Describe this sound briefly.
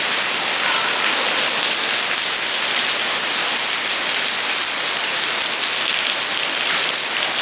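Steady rain falling on wet paving and lawn: a dense, even patter of drops that holds at the same level throughout.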